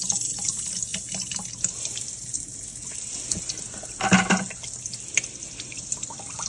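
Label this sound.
radiator bleed valve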